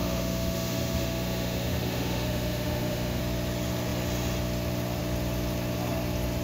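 Aquarium pump humming steadily, an even mains-type hum with a faint hiss over it.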